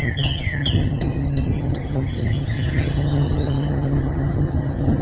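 A bird singing a run of short falling notes, about two a second, in the first second. Sharp high clicks carry on at the same pace until about two seconds in, over a faint steady low rumble.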